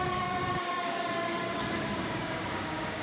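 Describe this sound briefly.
Montreal fire department heavy rescue truck sounding its siren as it passes.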